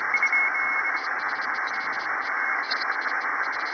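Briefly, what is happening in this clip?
Shortwave transceiver tuned to 21.009 MHz in the 15 m amateur band, giving a steady hiss of band noise through the receiver's narrow audio passband.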